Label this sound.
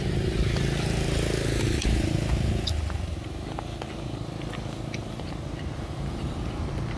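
vehicle engine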